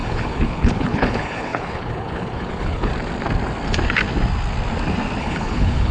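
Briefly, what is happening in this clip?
Mountain bike rolling down a dusty dirt singletrack: steady tyre and trail noise with rattles and clicks from the bike, and wind buffeting the microphone.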